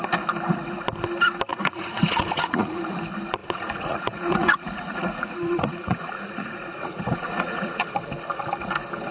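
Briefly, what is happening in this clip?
Water rushing and splashing along the hull of a Musto Skiff sailing dinghy under way, with scattered knocks and clatter throughout.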